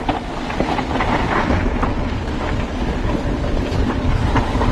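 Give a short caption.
Mountain bike ridden hard on a dirt trail: rumbling tyres and rattling of the bike, with wind buffeting the microphone.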